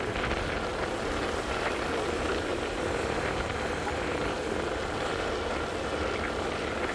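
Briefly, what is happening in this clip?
Honda motor scooter's engine running steadily at a low cruising speed, with the rush of riding on the microphone.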